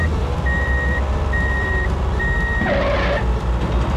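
Truck reversing alarm sounding four steady high beeps, each about half a second long and just under a second apart, over a low, steady engine rumble. A short hiss comes about three seconds in.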